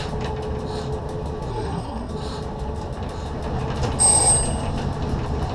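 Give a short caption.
SNCF Z 6400 electric multiple unit running, heard from its driving cab: a steady rumble of wheels on track with a faint, steady electrical hum.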